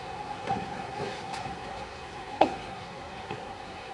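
A single light knock of a hand tool against the timber a little over halfway through, over a faint steady background.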